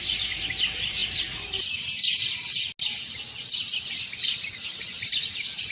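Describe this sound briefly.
A dense chorus of small birds chirping and twittering continuously, with many overlapping high calls.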